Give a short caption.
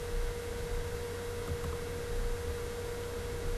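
Steady electrical hum in the recording: a single unbroken mid-pitched tone over a low rumble and faint hiss.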